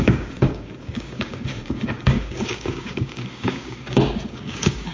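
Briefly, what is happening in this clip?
Packing tape being picked at and peeled off a cardboard box, with the cardboard flaps handled: irregular scratching, tearing and knocking against the cardboard.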